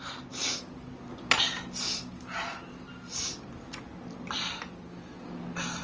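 A person breathing hard and sniffing in repeated short, hissing breaths against the burn of very spicy Samyang fire noodles, with a sharp click about one and a half seconds in.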